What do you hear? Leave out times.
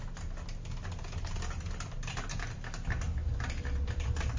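Typing on a vintage Alps reed-switch ("Super Alps") keyboard: keys clacking in irregular bursts.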